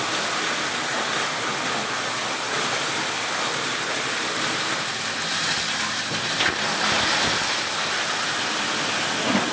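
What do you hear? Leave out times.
Plastic crusher running steadily with a continuous loud rushing noise, with a few sharp knocks and clatters of hard plastic scrap.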